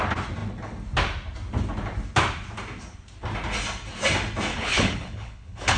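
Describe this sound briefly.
Electrical cable being pulled and fed through the holes of a van's bare steel side panel: irregular scraping and knocking of the cable and hands against the sheet metal.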